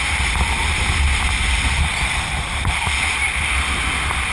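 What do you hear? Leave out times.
Wind rushing over a helmet-mounted camera microphone during a parachute canopy descent.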